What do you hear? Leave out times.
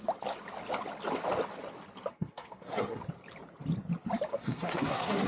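Water splashing and rushing along the hull of a sailboat under way, in irregular surges.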